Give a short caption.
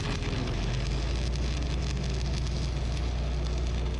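Stick welding: the arc crackles and hisses in two long runs.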